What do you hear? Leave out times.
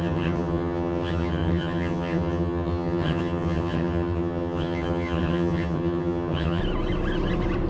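Steady low drone of the party boat's engine, with short high-pitched sounds scattered over it.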